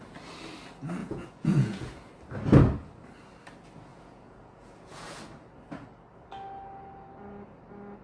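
Rustling and knocks from a person settling at a table and moving things on it, with one loud thump about three seconds in. Near the end comes a steady beep-like tone lasting about a second, then a shorter one.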